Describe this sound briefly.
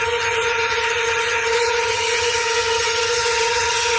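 Portable in-situ crankshaft grinder working on a crankpin journal of a MAN B&W 9L27/38 engine crankshaft.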